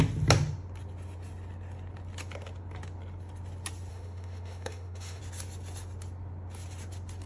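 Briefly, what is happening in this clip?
Handling of a plastic cup and stiff craft paper as the paper is pressed and glued around it: rustling and scattered light clicks.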